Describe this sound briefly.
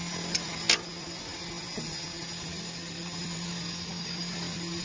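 A steady low motor hum.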